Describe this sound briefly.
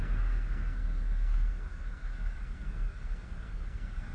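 Inflatable coach boat under way: its outboard motor runs steadily, with wind rumbling on the microphone.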